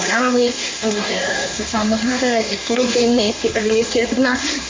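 Wooden spoon stirring soya meat curry in an unglazed clay pot, scraping the pot with a pitched squeal that bends up and down with each stroke, over the sizzle of frying.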